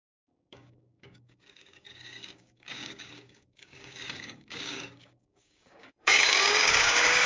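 A few short, quiet scraping and rubbing sounds, then an angle grinder switches on suddenly near the end, its whine rising as the disc spins up to speed and then running loud and steady.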